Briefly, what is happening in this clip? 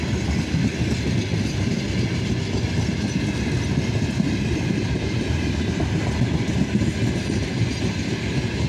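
Loaded freight train of four-axle open wagons passing close by at speed: steady rumble and clatter of the wheelsets on the rails.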